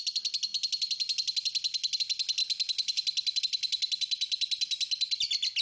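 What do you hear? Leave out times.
Fischer's lovebird singing a long, unbroken ngekek.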